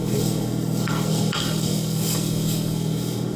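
Kitchen knife chopping dried cranberries on a small wooden cutting board: a few sharp taps of the blade on the wood, the loudest about a second in. Under the taps runs a steady low hum.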